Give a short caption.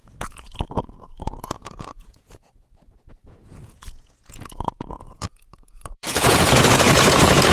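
A French bulldog snuffling and sniffing right at a small microphone.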